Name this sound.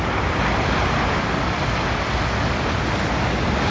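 ocean waves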